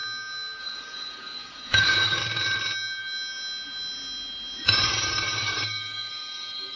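Telephone ringing with a trilling ring: two rings of about a second each, three seconds apart.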